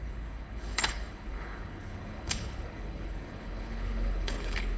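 Small steel parts of a diesel injection pump clicking and clinking against each other and the pump housing as the pump is taken apart. There are a few sharp metallic clicks with brief ringing: one about half a second in, one midway and a quick cluster near the end, over a steady low rumble.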